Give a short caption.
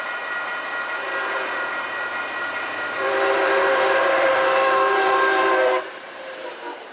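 Grade-crossing signal bells ringing while an MBTA commuter train sounds its horn.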